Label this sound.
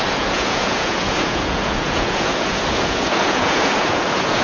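waves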